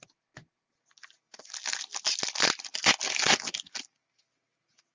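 Hockey card pack wrapper being torn open and crinkled: a couple of light clicks, then about two and a half seconds of dense crackling that stops suddenly.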